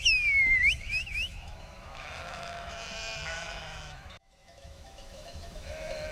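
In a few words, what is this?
sheep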